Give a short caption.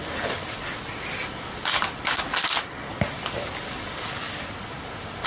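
Baking-paper lining of a loaf tin crinkling and crackling as a lump of heavy seed dough is dropped in and pushed about with a spatula, in several short bursts of crackles with pauses between.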